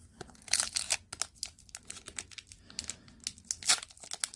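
Plastic wrapper of a hockey card pack crinkling and tearing as it is opened by hand, in irregular sharp crackles.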